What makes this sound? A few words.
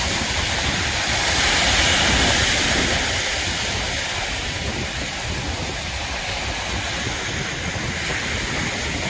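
sea surf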